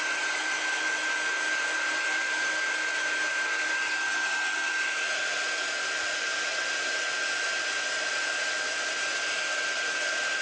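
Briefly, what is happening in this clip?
Handheld craft heat tool (embossing heat gun) running steadily, an even blowing whir with a steady high whine, drying wet chalk paste.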